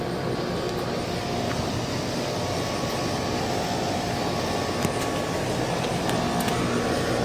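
Nordyne JS5BD-060K 5-ton outdoor air-conditioner condensing unit running: the condenser fan's steady whoosh with a hum from the compressor underneath. A couple of light ticks come around the middle.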